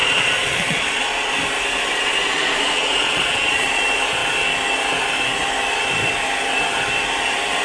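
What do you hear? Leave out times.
Aicok electric hand mixer running with dough hooks, kneading flour dough in a bowl: a steady motor whine.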